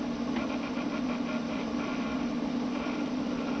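A motor-driven Nipkow scanning disc spinning, a steady low hum with a hiss. The disc is still short of the speed at which the picture locks into sync.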